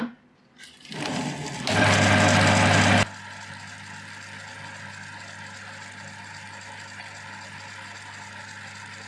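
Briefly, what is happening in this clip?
Small lathe running steadily, spinning a wool buffing wheel held in its chuck while a steel channel is pressed against it for the final polish.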